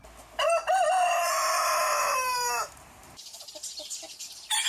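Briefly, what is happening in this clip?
Roosters of different breeds crowing one after another.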